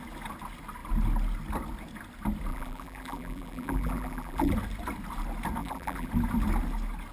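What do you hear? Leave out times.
Paddle strokes and water lapping and splashing against the hull of a six-person outrigger canoe under way.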